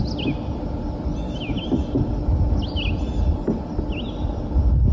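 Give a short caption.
Small woodland birds chirping and singing in many short calls, over a faint steady outdoor background. A few sharp knocks break in now and then.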